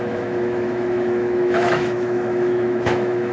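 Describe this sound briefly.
Belt-conveyor label applicator machine running with a steady hum.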